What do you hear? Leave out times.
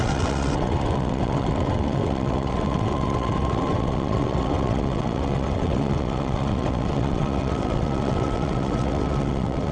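Yamaha Virago XV250's air-cooled V-twin engine running at road speed, heard from an onboard camera along with steady wind and road noise. The sound shifts abruptly in tone a few times.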